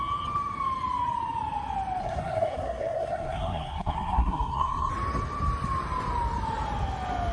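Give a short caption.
Emergency siren wailing.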